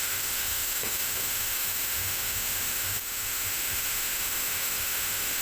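Chicken pieces sizzling steadily as they sauté in an aluminium wok, with one knock of a wooden spatula against the pan about a second in.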